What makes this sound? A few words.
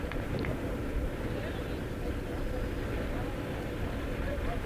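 applause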